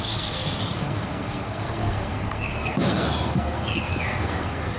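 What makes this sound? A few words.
outdoor ambience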